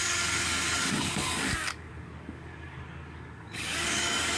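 Craftsman cordless drill boring pilot holes into an RV's fiberglass back wall: one run of about two seconds, a pause, then a second run starting near the end.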